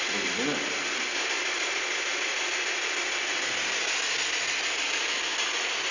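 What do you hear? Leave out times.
A spirit box sweeping rapidly through radio stations, giving a steady, choppy rush of static. A few brief snatches of voice-like radio sound break through it.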